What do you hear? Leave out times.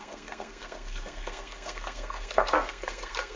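A flat utensil stirring and scraping a wet flour-and-water dough mix against a glazed ceramic bowl.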